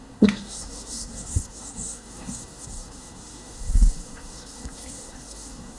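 Felt whiteboard eraser wiping a whiteboard in short, quick back-and-forth strokes, a faint dry rubbing. The strokes come in two spells, about a second in and again around four to five seconds, with a dull low thump near four seconds in.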